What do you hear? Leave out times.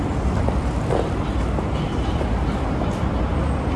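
City street ambience: a steady low rumble of road traffic.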